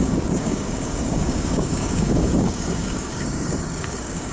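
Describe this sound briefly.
Riding noise from a mountain bike on a trail, picked up by a body-strapped phone: wind rumbling on the microphone and tyres rolling over the ground.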